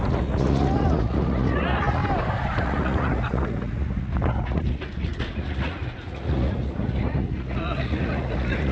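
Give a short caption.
Roller coaster ride heard from a camera on board the Seven Dwarfs Mine Train: wind rushing over the microphone and the mine cars rumbling along the track, with riders whooping and shouting now and then.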